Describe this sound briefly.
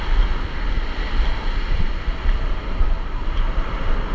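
Ocean surf washing onto the beach, a steady rush with wind buffeting the microphone in a gusting low rumble.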